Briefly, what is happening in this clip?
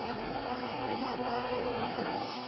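Steady machine hum with several steady tones, from the Motoman SDA10 dual-arm assembly robot working.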